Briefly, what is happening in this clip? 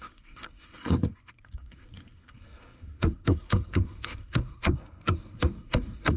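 Claw hammer driving 3-inch common nails into rough-sawn wooden planks.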